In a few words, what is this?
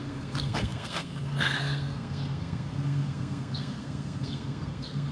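dog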